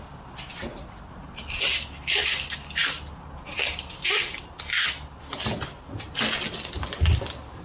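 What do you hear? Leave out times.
Kitchen knife slicing through fresh leek stalks onto a wooden cutting board, a crisp crunch with each cut.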